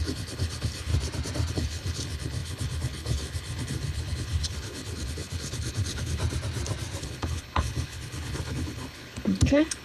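Oil pastel rubbed across paper, a faint, steady scratchy rubbing as yellow colour is laid down and blended. One sharp click about eight seconds in.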